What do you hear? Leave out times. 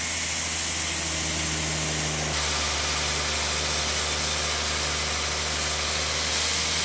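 Large log bandsaw mill running steadily and sawing a big log.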